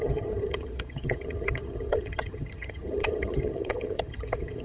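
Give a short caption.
Muffled underwater sound picked up through an action camera's waterproof housing while snorkeling: a low watery rumble with scattered sharp clicks.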